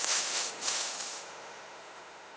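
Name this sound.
footsteps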